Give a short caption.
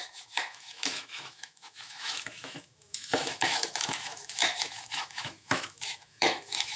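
Large knife sawing through a grilled vacío (beef flank steak) with a carving fork holding it, in several runs of quick back-and-forth strokes separated by short pauses.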